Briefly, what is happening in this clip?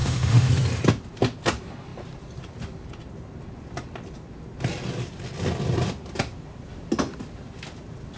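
A cardboard shipping box being opened and unpacked by hand: rustling and tearing of cardboard and packing with scattered knocks and clunks as the parts are handled.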